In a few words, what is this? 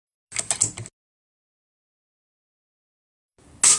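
air rifle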